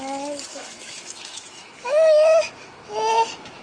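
A toddler babbling in three short pitched vocal sounds, the loudest about two seconds in, over a faint trickle of water poured from a watering can onto soil.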